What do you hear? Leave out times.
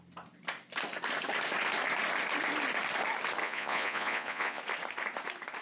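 The last harp chord dies away while a few scattered claps begin.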